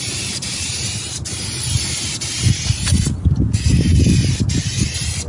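Aerosol spray can of clear shellac sealer hissing as it sprays, cutting out briefly about halfway through and again near the end. A low rumble sits under the hiss in the middle.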